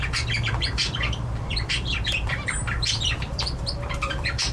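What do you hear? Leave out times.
Brown hare crunching dry seed mix, a rapid, irregular run of crisp crunches and crackles.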